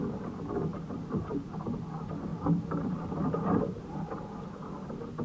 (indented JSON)
{
  "title": "shedded poplars X gusts",
  "date": "2022-01-16 14:00:00",
  "description": "...leafless poplars in 3-4ms gusts...",
  "latitude": "37.85",
  "longitude": "127.75",
  "altitude": "125",
  "timezone": "Asia/Seoul"
}